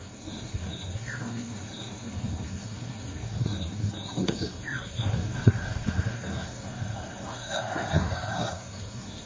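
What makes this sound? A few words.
rooster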